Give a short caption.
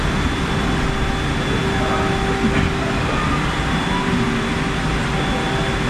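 Steady mechanical hum: a few constant tones over an even low rumble and hiss.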